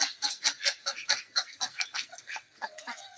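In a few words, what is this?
duck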